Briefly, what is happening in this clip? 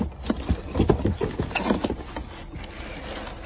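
Cardboard packaging of an amplifier box being handled.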